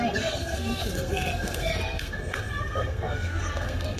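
Indistinct chatter of several young voices calling and talking at once, with two sharp clicks about a third of a second apart a little over two seconds in.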